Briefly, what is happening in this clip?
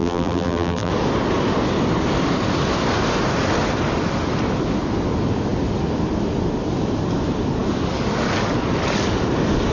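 Ocean surf breaking and washing up the beach as a steady rush, swelling louder a few times as waves come in.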